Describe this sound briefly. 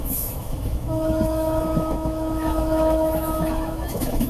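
Express train running at speed on an electrified line, the coach rumbling steadily.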